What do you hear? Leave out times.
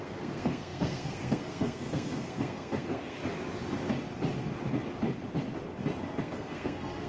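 Blue sleeper coaches of the Hokutosei overnight limited express rolling past along a station platform, their wheels clacking over rail joints in a steady, repeating rhythm.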